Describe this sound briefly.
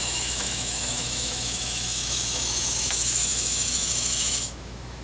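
Tomytec Moving Bus System's magnet drive running under the model roadway, a steady high-pitched whirring hiss with a faint click, as it pulls an N-scale bus along.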